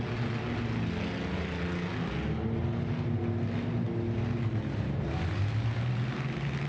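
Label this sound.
car engine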